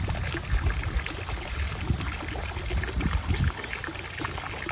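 Small backyard pond waterfall splashing steadily down rocks into a koi pond.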